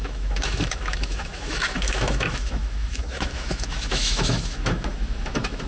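Paper being handled: an envelope and sheets of paper opened and leafed through, giving irregular crinkles, taps and a short rustle, over a low steady hum.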